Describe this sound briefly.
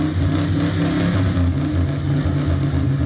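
A 1977 Chrysler New Yorker's 7.2-litre V8 being revved.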